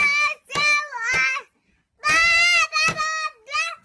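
A young boy singing a nursery rhyme in loud, drawn-out notes, with a few sharp knocks from beating on a plastic jerrycan like a drum. The singing breaks off briefly in the middle, then resumes.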